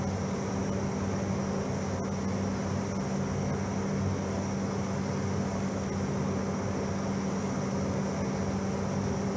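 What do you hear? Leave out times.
Spray booth's ventilation fans running: a steady hum with a constant low tone under an even rush of air.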